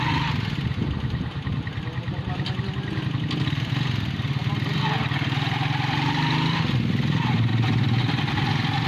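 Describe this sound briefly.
Motorcycle engine of a tricycle running as it rides along, heard from inside the sidecar, with road noise.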